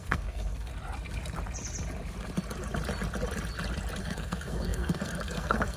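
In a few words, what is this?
running water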